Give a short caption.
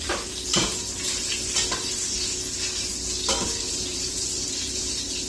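Chopped bacon sizzling as it fries in a Dutch oven.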